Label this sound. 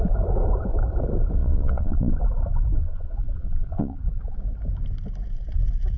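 underwater noise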